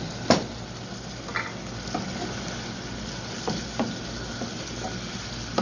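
Goat meat in a thick tomato-and-yoghurt sauce sizzling in a pan on a gas stove, with a spoon stirring it and knocking against the pan about six times, the sharpest knock just under half a second in.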